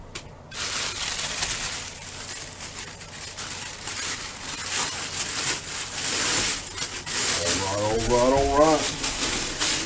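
A clear plastic bag crinkling and rustling as a full-size football helmet is handled inside it, starting about half a second in and going on throughout. A short hummed or voiced sound comes in near the end.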